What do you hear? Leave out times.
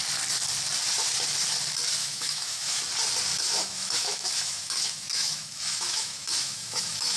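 Chopped chillies sizzling in oil in a metal wok while being stirred with a metal spatula.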